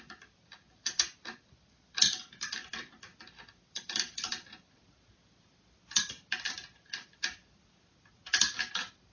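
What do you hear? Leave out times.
Irregular clusters of sharp clicks and short metallic rattles from small parts and a hand tool being handled while a ceiling fan's light kit is put back together.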